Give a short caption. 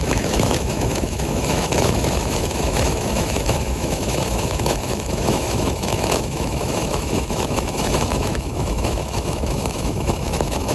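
A 16 cm sparkler burning.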